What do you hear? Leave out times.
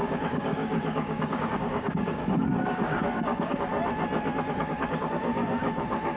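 Rally car engine idling steadily, heard from inside the cabin.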